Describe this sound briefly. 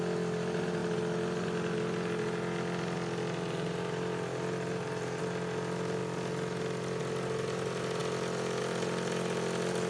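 Ducati Desmosedici MotoGP racing V4 engine idling steadily and loud, holding an even pitch with no revving.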